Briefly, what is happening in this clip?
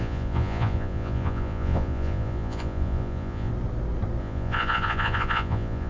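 Typing on an HK Gaming GK61 60% keyboard with Gateron optical yellow switches: a few faint, scattered keystrokes.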